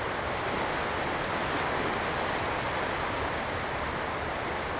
At the beach, the waves
Zoom H2n MS+XY